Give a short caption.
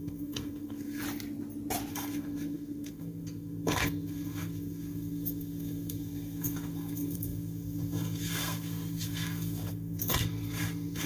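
Spatula handling a tortilla in a nonstick frying pan: light scattered taps and scrapes.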